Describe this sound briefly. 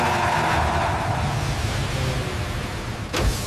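Car driving at speed.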